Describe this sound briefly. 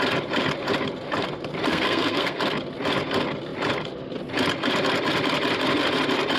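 Outsole stitching machine running, stitching through a rubber lug sole and welt with a rapid, steady mechanical clatter.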